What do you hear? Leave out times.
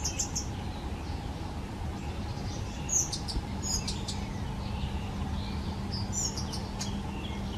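Small songbirds chirping and calling. Dense, busy twittering comes first.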